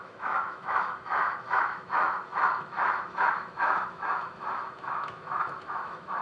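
Steam locomotive chuffing in a steady, even rhythm of about two and a half beats a second, the sound of a tank engine working a freight train at a slow, constant speed.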